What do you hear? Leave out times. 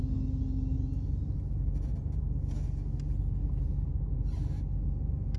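Steady low rumble of a Bombardier AGC railcar heard from inside the passenger saloon as it slows to a stop at a station platform.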